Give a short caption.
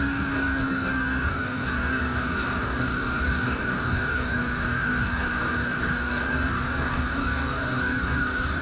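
KTM RC 390 single-cylinder engine heard from the rider's seat at highway speed, with heavy wind rush on the camera microphone.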